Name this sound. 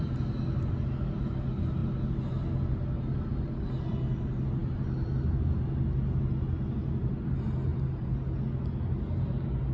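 subway train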